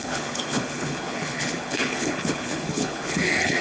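A kitchen knife being worked into a tough pumpkin: quiet scraping and creaking with small clicks, and one sharper click about halfway through.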